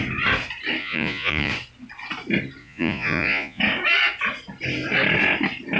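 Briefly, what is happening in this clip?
Several young pigs grunting in a dense run of short, irregular calls.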